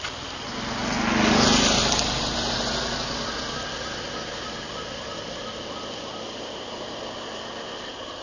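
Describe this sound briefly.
Steady high-pitched insect drone.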